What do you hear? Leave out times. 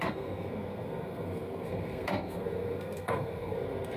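Long Island Rail Road M7 railcar toilet flushing.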